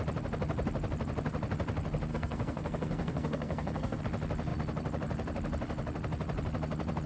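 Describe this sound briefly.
Helicopter rotor and turbine heard from aboard during aerial filming: a steady, rapid chop of the blades over a constant engine hum, with a faint high turbine whine.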